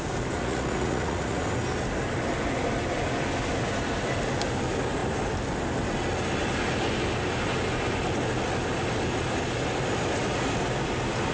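Steady car road noise heard from inside the cabin while driving: a constant low engine and tyre drone with no changes.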